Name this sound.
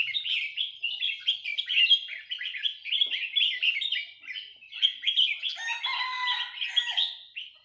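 red-whiskered bulbul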